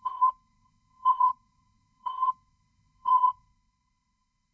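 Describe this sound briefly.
Countdown-leader beeps.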